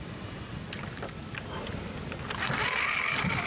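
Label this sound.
RC car motor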